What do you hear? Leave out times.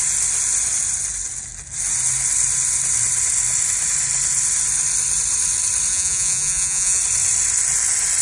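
LEGO Technic electric motor driving the model's plastic gear train and gearbox, a steady mechanical whir with gear clatter.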